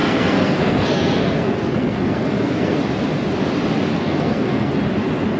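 Steady, even rushing of wind on the microphone, with no distinct events.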